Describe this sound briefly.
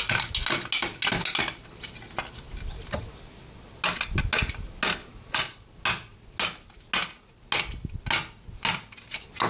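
Long steel bar jabbed again and again down into a catalytic converter shell, gutting it by breaking out the honeycomb core.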